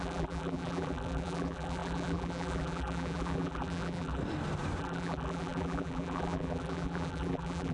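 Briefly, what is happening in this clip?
Motor vehicle driving along a dirt road, heard from aboard: a steady engine hum with wind noise on the microphone and frequent short knocks and rattles as the vehicle jolts.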